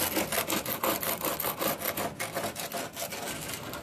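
A hand tool scraping quickly back and forth, several strokes a second, along a rusty steel windshield channel, chipping off old hard plastic windshield sealing compound and rust. The strokes grow fainter and stop just before the end.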